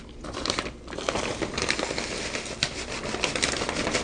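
Plastic bag of potting mix crinkling and rustling as it is handled and tipped over the pot, starting about a second in, with soil trickling out of it.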